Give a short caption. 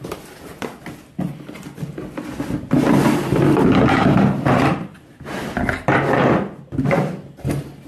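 Unboxing handling noise: a cardboard box scraping and rustling as it is opened, with irregular knocks as a patio cleaner's hard plastic head and lance tubes are set down on a table.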